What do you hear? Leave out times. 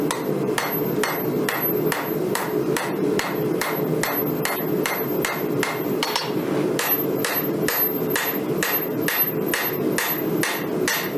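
Hand hammer forging a red-hot San Mai Damascus bowie blank on a steel anvil.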